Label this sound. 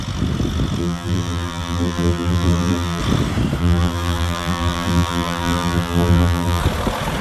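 tractor engine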